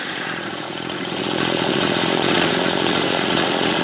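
Kawasaki TJ27 brush cutter's 27cc, 34 mm bore two-stroke engine coming down from a rev as it begins, then idling steadily.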